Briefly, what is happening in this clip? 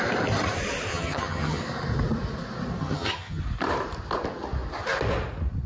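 Skateboard wheels rolling on concrete, with a handful of sharp clacks of the board hitting the ground as tricks are popped and landed.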